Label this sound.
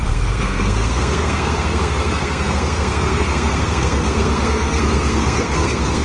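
tractor engine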